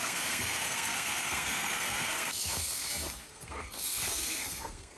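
Small mountain stream trickling and splashing over rocks between snowbanks, a steady rush of water. About two and a half seconds in it cuts off, leaving a quieter stretch of scattered thuds and scuffs of footsteps on a wooden boardwalk.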